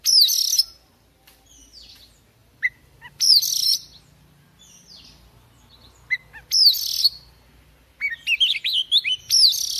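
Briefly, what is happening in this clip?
White-rumped shama singing.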